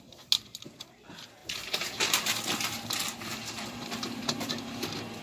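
Small plastic clicks and scrapes from hands working at a smoke-detector base and its wiring on the ceiling, turning to denser rustling and crackling about one and a half seconds in.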